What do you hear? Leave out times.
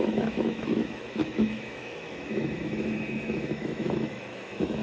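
Electric hand mixer whisking egg whites into meringue in a stainless steel bowl.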